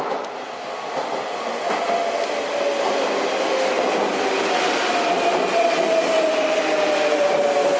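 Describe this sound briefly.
Sagami Railway electric commuter train pulling into a station platform and passing close by, its running noise growing louder as it nears.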